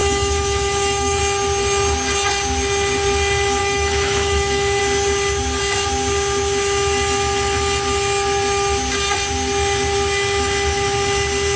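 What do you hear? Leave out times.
Woodworking CNC router spindle running with a small engraving bit, carving a pocket into a wood panel: a steady whine over the noise of the cut.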